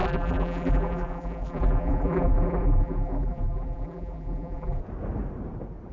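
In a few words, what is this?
rumble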